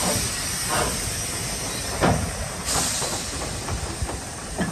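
Steam locomotive hissing steam over a low rumble, with a few irregular knocks and a brief stronger burst of hiss about three seconds in.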